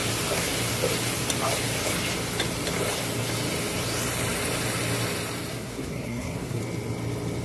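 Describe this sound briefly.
Tomato, ginger-garlic and spice masala sizzling steadily as it fries in oil in a pot.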